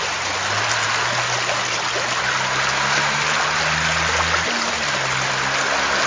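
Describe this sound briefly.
Water flowing and trickling steadily in a small ditch.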